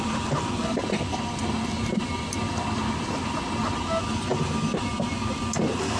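Light, scattered clicks and taps, about eight spread unevenly, from handling a hot glue gun and setting small paper-straw pieces onto a cardboard cutout, over a faint steady hum.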